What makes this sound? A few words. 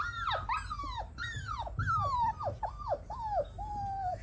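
puppy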